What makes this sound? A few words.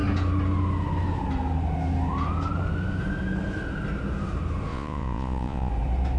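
siren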